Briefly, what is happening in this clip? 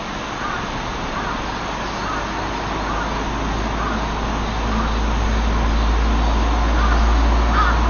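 Crows cawing in a repeated series, faint, with thin high chirps and a steady low rumble underneath.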